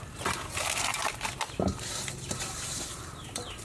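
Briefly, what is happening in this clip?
Chickens clucking now and then.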